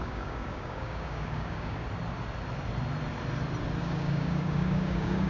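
Cessna 172P Skyhawk II's four-cylinder Lycoming piston engine and propeller running at low taxi power, a steady drone that grows louder in the second half.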